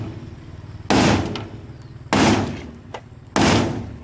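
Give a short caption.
A hammer pounding on the steel of a 1999 Daewoo mini truck's cargo bed.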